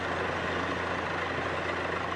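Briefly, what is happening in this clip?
Truck-mounted borewell drilling rig running steadily while drilling. Its engine and air compressor make a loud, even noise, with a continuous hiss as wet cuttings blow out of the borehole.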